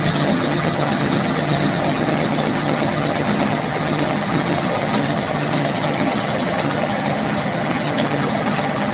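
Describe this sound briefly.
Hajdú Energolux top-loading washing machine on its spin.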